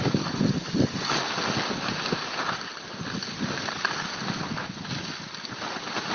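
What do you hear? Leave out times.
Wind rushing over a phone microphone while skiing downhill, with skis scraping and hissing over the snow.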